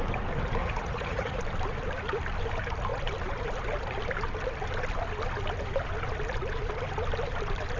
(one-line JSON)
{"title": "Grand Glaize Creek, Valley Park, Missouri, USA - Grand Glaize Creek", "date": "2022-01-09 14:54:00", "description": "Recording of Grand Glaize Creek and autos crossing bridge.", "latitude": "38.55", "longitude": "-90.46", "altitude": "128", "timezone": "America/Chicago"}